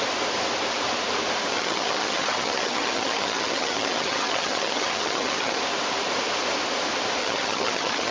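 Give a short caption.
A small waterfall pouring over rock into a pond, a steady, even rush of falling water.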